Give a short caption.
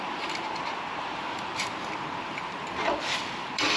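Hammer blows on a cold chisel driving a crease into a steel repair-panel strip clamped to a metal bench. The blows are irregular, sharp metallic strikes with a short ring after each.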